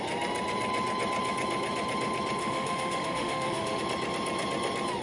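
Brother electric sewing machine sewing a row of long basting stitches at steady speed: the motor whine rises as the foot pedal is pressed, holds over the rapid needle strokes, and falls away as it slows to a stop near the end.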